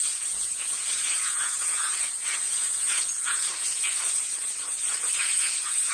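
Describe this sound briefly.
Compressed air hissing from a rubber-tipped blow gun, very loud and continuous, as it is blown through the passages of a Johnson 9.9 outboard's carburetor to dry it after cleaning.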